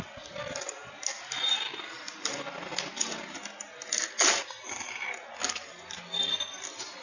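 Cellophane shrink-wrap on a smartphone box being cut with scissors and peeled off: irregular crinkles and small clicks, the sharpest about four seconds in.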